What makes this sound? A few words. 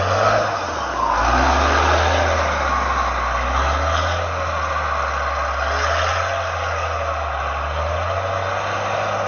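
truck engine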